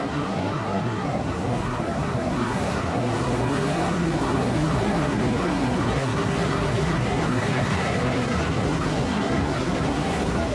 Sec., Zhongyang Rd., Tucheng Dist., New Taipei City - Traffic Sound
Traffic Sound
Zoom H4n +Rode NT4